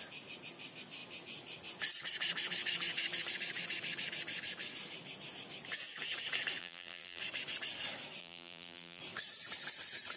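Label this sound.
insects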